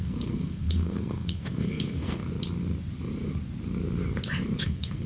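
Elderly tabby cat purring steadily in a low rumble that swells about once a second, with scattered faint clicks over it.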